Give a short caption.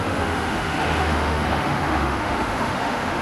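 Road traffic on a city street.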